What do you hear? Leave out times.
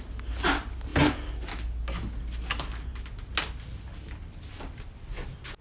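Handling noise from a handheld phone camera.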